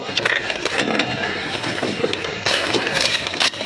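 Close rustling and crackling with many sharp clicks: handling noise from the camera being moved by hand over the mower.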